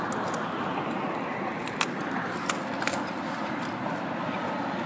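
Steady outdoor background noise with a few short, sharp clicks scattered through it.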